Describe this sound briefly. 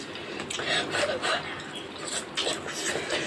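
Two people eating instant noodles quickly: faint slurping and chewing, with a few short clicks of spoon and fork against plates.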